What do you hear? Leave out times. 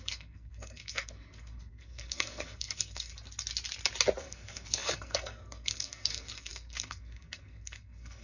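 Candy wrapper crinkling and tearing in many short, irregular crackles as a chewy taffy candy is peeled off its paper.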